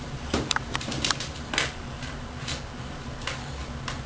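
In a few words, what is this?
toy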